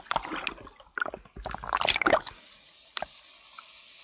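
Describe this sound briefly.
Sea water sloshing and splashing over a camera held at the surface in choppy waves, in three bursts.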